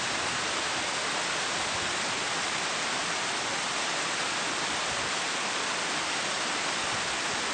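Waterfall heard close up: water pouring down a rock face and splashing onto the rocks below, a loud, steady rush of noise.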